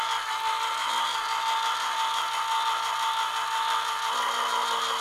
Sound effects > Objects / House appliances
Electric Can Opener 01
Here I placed a Zoom H4N multitrack recorder next to an electric can opener on top of my kitchen counter. I then plugged the household appliance into the wall and opened a can of peas. What you hear in this upload are the resulting sounds.
crunching, turning